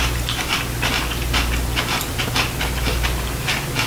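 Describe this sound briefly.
Two people chewing mouthfuls of raw Anaheim pepper: faint, irregular crunchy clicks and wet mouth sounds over a low, steady hum.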